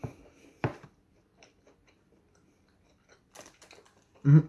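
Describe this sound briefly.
A person chewing a McDonald's Junior Chicken sandwich, with short scattered crunches and pauses.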